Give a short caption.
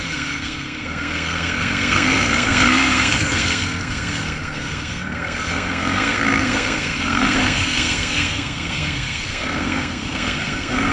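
Motocross bike engine heard from onboard the bike, revving up and falling back again and again as the rider accelerates and eases off along the dirt track.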